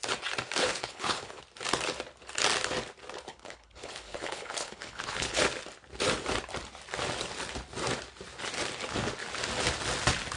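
Parcel packaging crinkling and rustling in irregular bursts as it is opened by hand.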